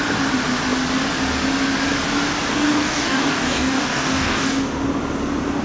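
Steady mechanical drone with a wavering low tone over a hiss. The upper hiss drops off suddenly about four and a half seconds in, while the drone carries on.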